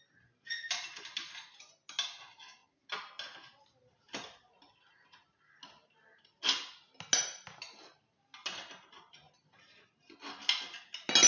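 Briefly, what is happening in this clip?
Irregular metallic clinks and clanks as the exhaust nuts of a Honda CD-70 are undone with a T-wrench and the steel exhaust pipe and silencer are worked loose.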